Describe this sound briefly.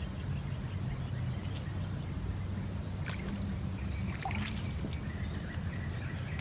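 Steady high-pitched drone of insects in the streamside vegetation.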